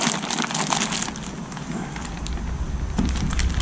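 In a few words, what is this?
plastic wrap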